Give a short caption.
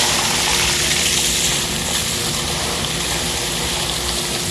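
Spring water pouring in a steady stream from an open pipe spout and splashing down below it.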